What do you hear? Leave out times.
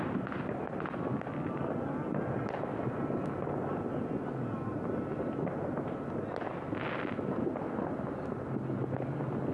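Fireworks and firecrackers going off: scattered sharp bangs at irregular intervals, a few much louder than the rest, over a steady background din.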